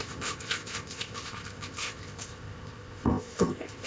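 Scissors snipping parchment paper around a round metal cake pan, a run of small crisp cuts and rustles. A little past three seconds in, the metal pan clanks twice in quick succession.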